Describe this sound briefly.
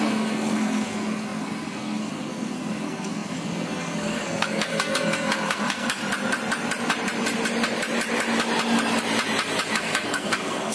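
Arc (stick) welding on a scooter's steel exhaust neck pipe.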